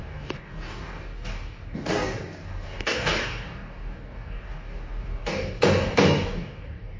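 Sharp metal knocks and clanks from parts of a dismantled Bosch diesel injection pump being worked on, in irregular groups. A few light clicks come in the first second and a half, louder clanks follow around two and three seconds in, and three loud clanks in quick succession come near the end.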